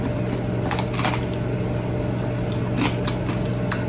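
Close-up eating sounds of crispy fried chicken wing being nibbled off the bone: a few sharp, crisp crunches spaced irregularly, over a steady low hum.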